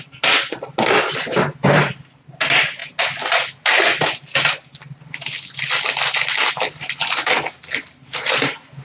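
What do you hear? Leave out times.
A sealed Upper Deck Premier hockey card box being torn open by hand.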